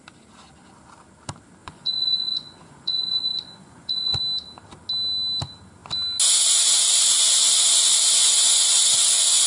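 Instant Pot Ultra electric pressure cooker beeping five times, about once a second, as its cook timer reaches zero. Then a loud, steady hiss of steam venting from the pressure-release valve for about four seconds, which cuts off suddenly.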